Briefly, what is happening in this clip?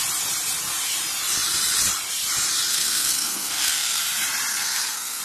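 Jet of a handheld steam-cleaning gun hissing loudly as it blasts steam onto a car's door sills and wheel arch.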